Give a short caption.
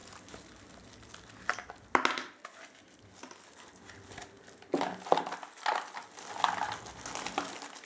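Cardboard packaging and plastic wrap being handled by plastic-gloved hands, in scattered crinkling rustles.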